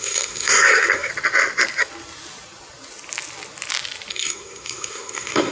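A metal fork cutting down through a slice of tiramisu, soft crackling and squishing as it passes through the cocoa-dusted mascarpone cream and ladyfinger layers, loudest about half a second in. Near the end a sharp click as the fork touches the ceramic plate.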